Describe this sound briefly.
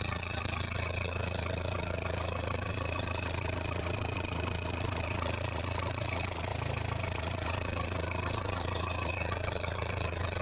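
Mercury 60 hp Big Foot four-stroke outboard idling steadily out of the water, cooled by a garden hose, warming up so the thermostat opens and stabilized fuel runs through it before winterizing.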